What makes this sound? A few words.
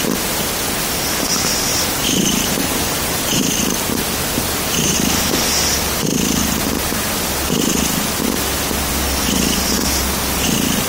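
cat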